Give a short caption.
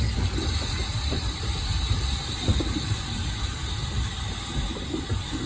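A small steam tank engine hauling an open wagon, heard from the wagon: a steady rumble of the train running on the line, with a hiss of steam and an occasional knock.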